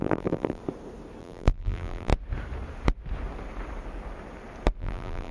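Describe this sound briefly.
Distant fireworks of large aerial shells, the 12-inch shakudama.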